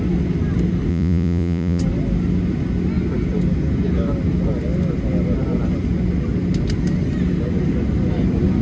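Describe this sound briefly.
Boeing 737-800's CFM56-7B jet engines at low taxi power, heard inside the cabin: a steady low hum with a couple of engine tones that shift slightly in pitch, over a low rumble as the airliner rolls along the taxiway and runway.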